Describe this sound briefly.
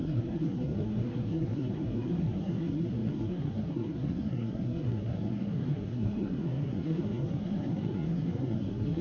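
Boeing 777-200 airliner cabin noise in flight: a steady low drone of engine and airflow noise with a constant hum running through it, unchanging throughout.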